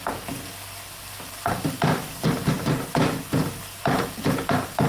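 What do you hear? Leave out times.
Shredded pork ham frying in a pan: a steady sizzle under runs of rapid scraping clicks as a utensil stirs and turns the meat against the pan.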